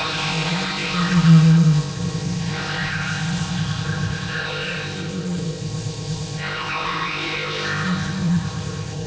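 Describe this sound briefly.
Tormach 440 CNC mill's spindle running as an end mill cuts aluminum: a steady hum with a stack of higher tones above it that swell and waver several times as the cut loads and unloads.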